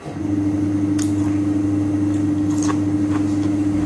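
A steady, level machine hum, one constant tone over a low drone, starts about a third of a second in and holds. A few faint clicks sound over it.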